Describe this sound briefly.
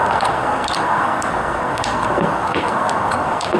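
Irregular small clicks and taps of plastic and metal RC axle parts being handled as a driveshaft is pushed back into an Axial Wraith axle housing.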